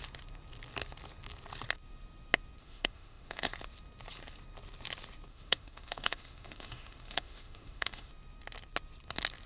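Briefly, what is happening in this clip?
Blocks of crunchy gym chalk crushed and crumbled between the fingers, giving a continuous run of irregular sharp crunches and crackles as pieces break and fall onto the pile.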